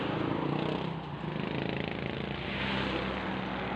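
Motor vehicles passing close by on the road. The first vehicle's engine note drops in pitch as it goes past, and a second swell of engine and road noise comes about three seconds in.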